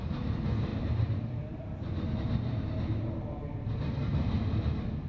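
Norfolk Southern double-stack intermodal freight train rolling past, its steel wheels on the rail making a steady, loud low rumble. A higher hiss swells and fades about every two seconds as the cars go by.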